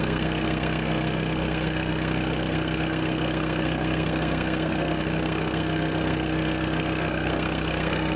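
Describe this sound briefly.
Small petrol engine of a portable fire motor pump running steadily under load.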